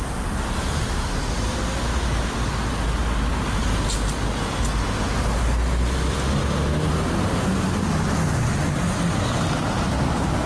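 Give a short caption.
Congested city-street traffic crawling past: a steady rumble of car engines and tyre noise.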